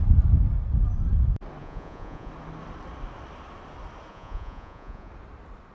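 Outdoor street ambience: a loud, gusty low rumble of wind on the microphone for about two seconds, then a sudden cut to a quieter, steady hum of distant traffic.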